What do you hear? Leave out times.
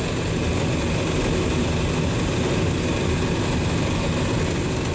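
1979 Dodge D300 pickup heard from inside the cab while driving: its 360 V8 with a four-barrel carburettor runs steadily under tyre and road noise from the gravel road. The loud drone holds level throughout.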